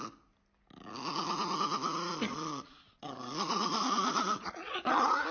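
A chihuahua growling in three long stretches, its pitch wavering, with short pauses between them.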